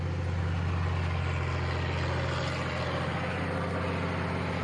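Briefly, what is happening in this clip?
International D436 diesel engine of a 1976 International 986 tractor running through a straight-pipe exhaust as the tractor is driven, a steady low drone with small changes in engine speed.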